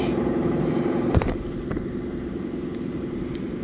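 Small plastic action figure handled and set down on a stone floor: light rustling for about a second and a half, ending in one sharp click. A steady low mechanical hum runs underneath.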